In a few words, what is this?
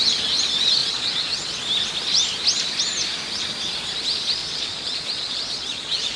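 birds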